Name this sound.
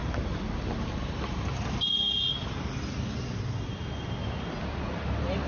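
traffic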